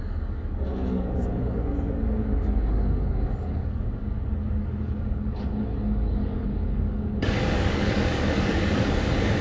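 Car interior noise: the vehicle's engine running with a low steady rumble. About seven seconds in, a steady hiss joins the rumble.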